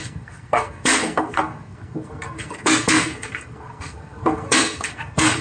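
Plastic chess pieces set down hard on a board and a chess clock's buttons pressed in alternation during fast play. About nine sharp knocks come at irregular short intervals, often in quick pairs of a move and a clock press.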